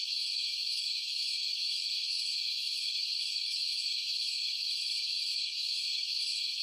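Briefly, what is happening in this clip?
Steady, high-pitched chorus of insects, an unbroken chirring that neither rises nor falls, with no low sounds under it.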